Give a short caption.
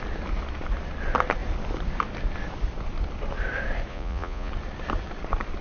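Mountain bike rolling fast over a dry, stony forest dirt trail: tyre noise with a steady low rumble of wind on the microphone, and scattered sharp clicks and rattles from stones and the bike.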